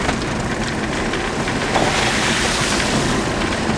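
Steady rumble of a moving vehicle heard from inside its cabin, engine and road noise with wind noise over it.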